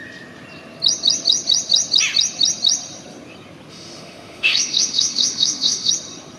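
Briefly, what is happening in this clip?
Wild birds singing.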